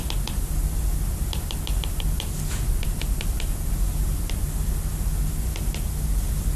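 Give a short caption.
Light, sharp taps on an iPad's glass touchscreen, coming in small irregular clusters of quick taps, over a steady low hum.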